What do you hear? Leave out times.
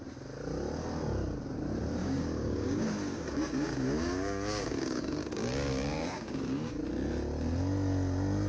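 Yamaha Serow 225's air-cooled single-cylinder four-stroke engine under changing throttle on a dirt bike.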